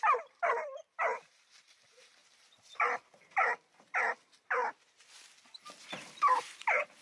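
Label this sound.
puppy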